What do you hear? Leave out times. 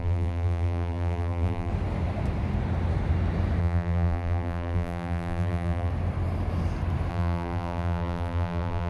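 Steady low rumble of road traffic and vehicle engines.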